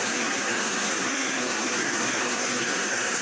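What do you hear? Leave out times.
Seoul Metro 1000 series resistor-controlled electric train pulling slowly out of the station: a steady hum of motors and rooftop equipment with several held tones.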